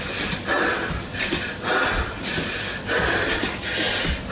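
Heavy, hard breathing from a person exercising, a loud breath about once a second, with faint thumps of feet stepping on the floor.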